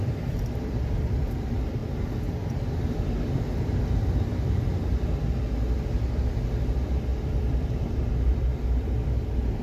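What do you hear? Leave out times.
Jeep driving slowly over a snow-covered dirt road, heard from inside the cab: a steady low engine and tyre rumble.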